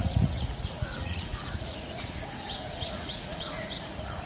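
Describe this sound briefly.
Rural wildlife ambience: a steady high insect buzz.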